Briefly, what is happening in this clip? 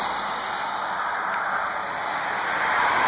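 A car passing on the road.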